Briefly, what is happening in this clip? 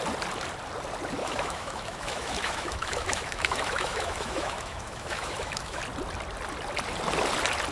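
Ultrasonic dental scaler working along tartar-crusted lower front teeth: a water-spray hiss with wet gurgling, rising and falling in waves as the tip moves, during removal of heavy tartar (calculus).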